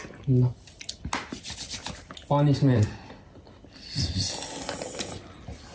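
A few short bursts of a person's voice, with rustling and rubbing noises between them.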